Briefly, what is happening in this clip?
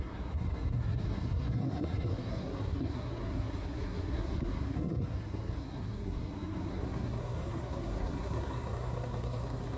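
Scania R480's 13-litre inline-six diesel engine idling steadily.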